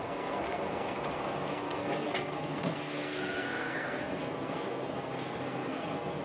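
Diesel lorry engines running steadily at low speed as two trucks pass close alongside each other, with one sharp click about two and a half seconds in.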